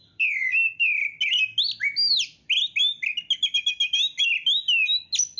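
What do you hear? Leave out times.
Black-breasted Oriental magpie-robin (kacer) singing loud, quick runs of varied high whistled notes and trills in three bouts.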